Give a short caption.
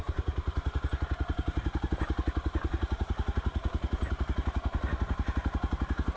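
Yamaha WR155R's single-cylinder four-stroke engine running at low revs.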